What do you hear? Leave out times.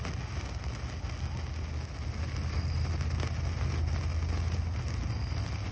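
A heart-shaped sparkler burning with a steady fizzing crackle of sparks, over a low rumble that swells and fades.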